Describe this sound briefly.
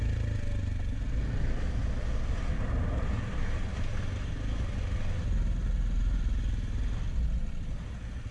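An AJP PR7's single-cylinder engine running at road speed, heard from the bike itself under a heavy, steady low rumble of wind and road noise.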